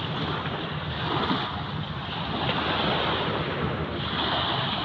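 Small waves from a calm sea washing onto the beach, swelling and falling back every two to three seconds, with wind rumbling on the microphone.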